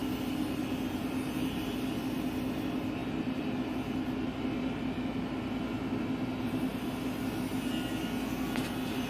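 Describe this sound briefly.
Steady machinery drone inside the cab of a Comansa 290 tower crane: a constant hum with one low, unchanging tone.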